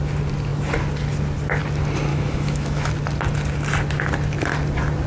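Plastic spoon clicking and scraping against the takeaway cup of a chocolate lava cake as it is scooped, with light crinkling of the container; a few scattered clicks, the sharpest about one and a half seconds in.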